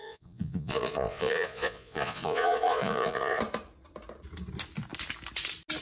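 Wooden Jenga blocks and a small ball clattering as a homemade chain-reaction machine runs: a string of irregular clicks, clacks and knocks.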